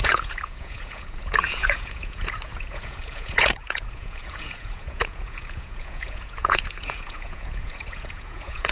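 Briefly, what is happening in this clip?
Small waves lapping and slapping against a waterproof camera held at the water's surface: about a dozen sharp, irregular slaps over a steady low wash of water.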